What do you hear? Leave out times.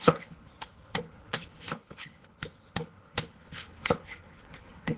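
Large knife chopping the husk off a green coconut.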